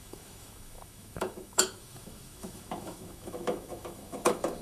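Crosshead screwdriver turning screws out of a dishwasher's sheet-metal base plate: faint, scattered clicks and ticks of the tool against the screws and metal, sparse at first and more frequent in the second half.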